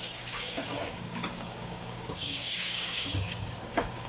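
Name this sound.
water tap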